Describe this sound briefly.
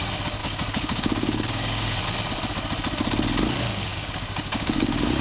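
Honda TMX 155's air-cooled single-cylinder four-stroke engine idling steadily.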